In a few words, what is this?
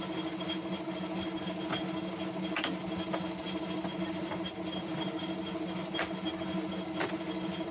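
hammer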